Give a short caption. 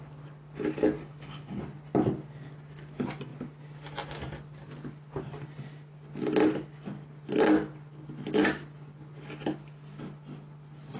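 Scandi-ground carbon-steel Mora Companion knife cutting into a hard pine block.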